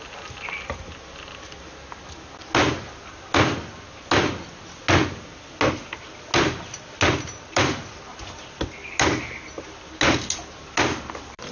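Cleaver chopping chicken, a dozen or so sharp, heavy strokes at a steady pace a little faster than one a second, starting about two and a half seconds in.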